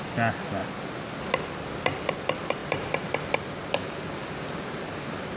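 A metal knife and fork clinking against a ceramic plate while cutting into a baked rice cake: about ten quick, ringing clicks over two and a half seconds, then stopping.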